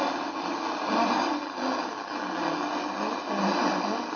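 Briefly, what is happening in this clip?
Homemade radio receiver's loudspeaker giving out a steady rush of static with a faint wavering tone, while the variable capacitor of its front-end RF tuner is turned to search for a signal.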